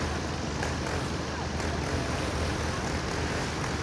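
Steady vehicle noise: a constant low hum under an even rushing sound, with faint light ticks now and then.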